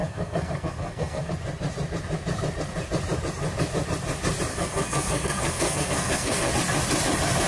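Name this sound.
steam locomotive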